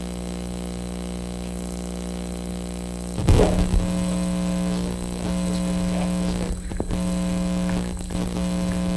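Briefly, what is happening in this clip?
Steady electrical mains hum and buzz.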